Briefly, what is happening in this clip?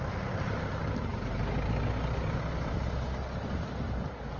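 Backhoe loader's diesel engine running steadily under load as the machine pushes and spreads gravel with its front loader bucket.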